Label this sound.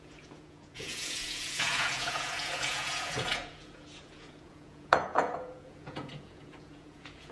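water pouring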